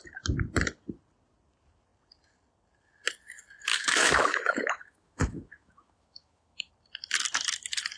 Soundscapes > Nature
Breaking through ice into water.
Field-recording done by me repeatedly breaking through the ice in a shallow pond with my boots. Edited to remove the wind.
breaking, breaking-ice, field-recording, ice, water